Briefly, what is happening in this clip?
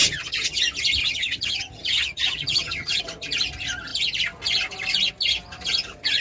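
Several budgerigars chattering and warbling, a dense run of quick chirps and clicks that thins briefly a few times.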